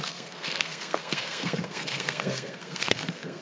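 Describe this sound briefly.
Footsteps crunching on dry pine straw and twigs, an irregular run of small crackles.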